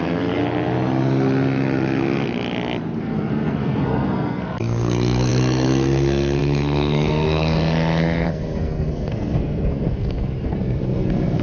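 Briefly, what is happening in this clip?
Petrol pit bike engines revving up and down through the gears at close range, over wind rush on the microphone at speed.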